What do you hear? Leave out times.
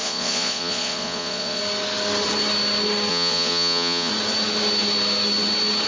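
Black+Decker bagless upright vacuum running over carpet.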